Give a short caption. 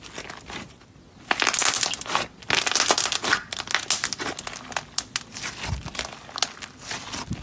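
Hands stretching, squeezing and pinching thick clay slime, giving dense crackling and tearing sounds.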